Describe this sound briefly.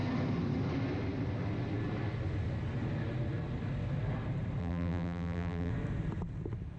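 Military airplane flying low overhead.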